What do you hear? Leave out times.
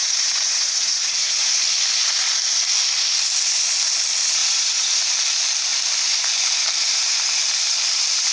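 Rainbow trout pieces sizzling steadily as they fry in oil in a pan.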